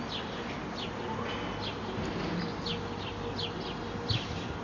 Paris-Lodron-Straße, Salzburg, Österreich - kunstquartier